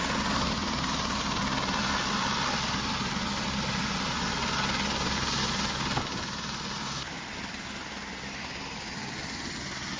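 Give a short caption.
Turbine helicopter running on the ground with its rotor turning, a steady engine whine over the rotor beat.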